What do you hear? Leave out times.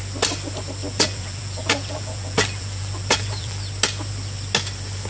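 A hoe chopping into dry soil.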